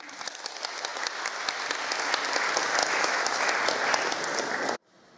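Audience applauding, growing louder over the first few seconds, then cutting off suddenly about five seconds in.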